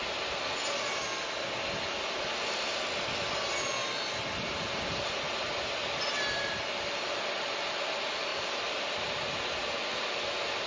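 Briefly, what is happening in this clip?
Table saw running steadily, a constant hiss with a steady tone, while finger-joint slots are cut in a board on a crosscut sled.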